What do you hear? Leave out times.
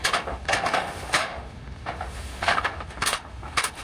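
Thin stainless-steel stovepipe of a homemade wood stove being taken apart and rolled up: a quick run of metallic clicks, knocks and rattles as the pipe sections, hose clamps and springy sheet are handled.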